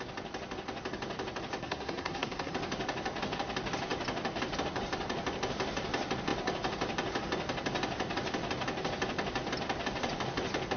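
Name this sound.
machinery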